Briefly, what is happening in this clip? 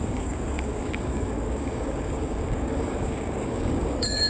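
Steady wind and tyre noise from an e-bike rolling along a paved path, under a thin, high, steady insect drone.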